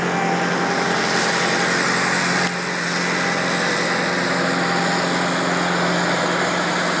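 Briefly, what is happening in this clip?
Small articulated sidewalk tractor with a front snowblower running steadily: engine hum with the rush of the blower throwing snow.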